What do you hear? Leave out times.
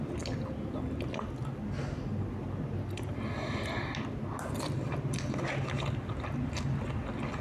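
Close-miked eating of noodles: wet chewing and slurping, with many small clicks and taps of a metal fork against a paper takeaway box.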